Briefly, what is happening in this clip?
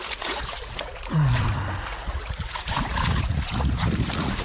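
Trout river water rushing and splashing, with low rumbling buffets and irregular short splashes throughout.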